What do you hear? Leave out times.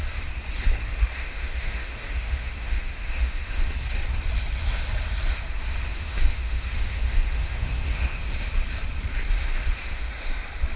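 A kiteboard planing across choppy water: hiss and rush of spray off the board, with wind buffeting the microphone in a steady low rumble.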